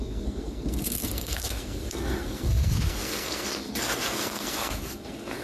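Scattered soft crunching and rustling from a hiker's footsteps and brushing past reeds, with a low muffled thump on the microphone about two and a half seconds in.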